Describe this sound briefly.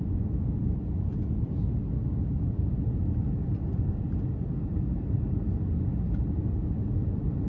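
Steady cabin noise of an Airbus A319 on approach, heard from a window seat beside the wing: a deep, even rumble of airflow and its IAE V2500 turbofan engines at approach power.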